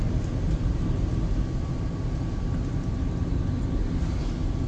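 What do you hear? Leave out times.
Steady engine and road noise inside the cab of a 1996 Auto-Trail Scout motorhome driving at road speed.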